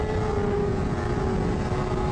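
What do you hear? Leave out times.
An engine held at high revs during a fast run. Its note climbs slowly.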